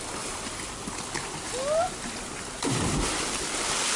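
Flowing river water and splashing from swimmers in a rocky pool, with a short rising voice call about two seconds in. Two sharp thumps follow about three seconds in, the loudest sounds.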